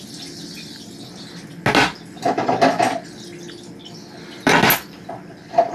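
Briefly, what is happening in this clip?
Small metal vise parts (nuts, split nut, yoke) being lifted out of a bucket of rust-remover and set down in a plastic tub.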